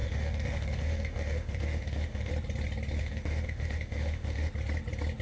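1954 Chevrolet 3100 pickup's 235 straight-six idling steadily through Fenton headers and dual exhaust.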